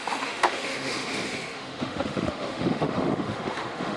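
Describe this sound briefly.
Skateboard wheels rolling over concrete, with sharp clacks of boards hitting the ground now and then.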